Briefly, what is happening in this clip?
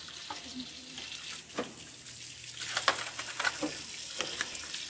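Kitchen tap running into a sink as dishes are washed, with scattered clinks and clatters of dishes and utensils.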